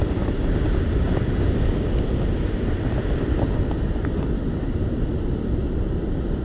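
Sea surf washing over shore rocks with wind on the microphone: a steady rushing noise, heaviest in the low rumble, with a few faint ticks.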